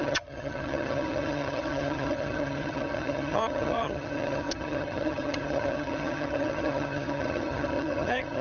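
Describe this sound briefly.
Steady, loud droning hum of the running flame-and-exhaust-pipe rig, holding several fixed tones.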